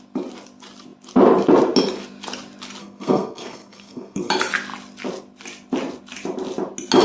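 Metal fork scraping and clinking against a glass bowl as it mashes ricotta with powdered sugar, in irregular strokes. The loudest knocks come at about one to one and a half seconds in and again near the end.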